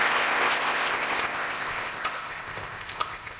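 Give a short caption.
Theatre audience applauding, the applause slowly dying away.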